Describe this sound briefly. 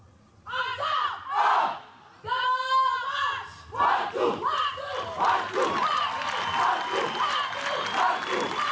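Military recruits' drill: several long shouted calls.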